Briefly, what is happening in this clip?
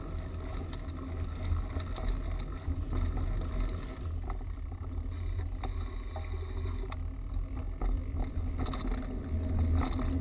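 Riding noise from a mountain bike on a sandy dirt trail: wind rumbling on the handlebar camera's microphone, with the tyres and bike rattling over the rough ground.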